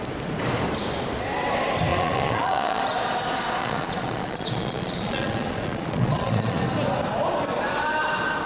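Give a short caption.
Basketball bouncing on a wooden court floor, with players' voices calling out, echoing in a large sports hall.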